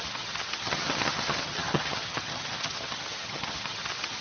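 Steady crackling hiss, dense with fine clicks, with one louder pop about two seconds in.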